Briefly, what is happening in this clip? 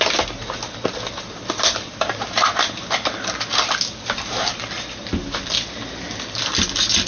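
Foil wrapper of a baseball card pack crinkling and tearing as it is pulled open by hand.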